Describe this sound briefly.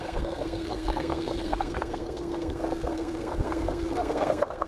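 Electric pet hair clipper running with a steady buzzing hum while shaving a dog's matted coat, an irregular rustling over the hum.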